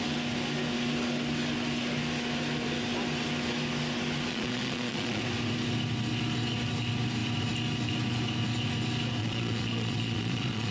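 Direct-flame drum coffee roaster running, with beans turning in the drum: a steady machine hum with one constant tone over a broad hiss. The low hum grows a little stronger about halfway through.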